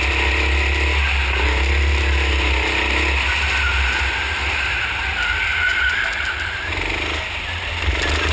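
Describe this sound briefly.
A 9 HP go-kart engine at full throttle under a heavy low rumble. Its note climbs slowly on each straight and falls away when the throttle is lifted for the corners, several times over.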